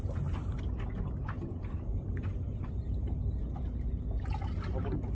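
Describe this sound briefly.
Boat's outboard motor idling with a steady low rumble.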